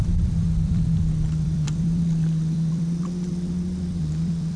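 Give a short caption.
Steady low hum of a boat motor at one even pitch.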